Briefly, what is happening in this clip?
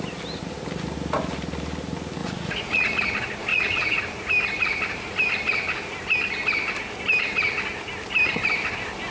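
Birds calling.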